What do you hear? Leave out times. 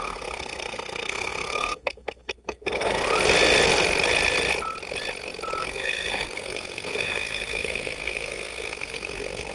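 Embroidery machine stitching out a design, its rapid needle-and-motor whir sped up threefold.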